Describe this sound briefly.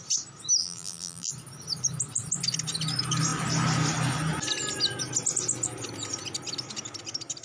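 Male crimson sunbird singing.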